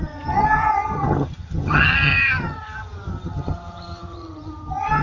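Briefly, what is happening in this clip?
Two stray cats yowling at each other in a territorial standoff.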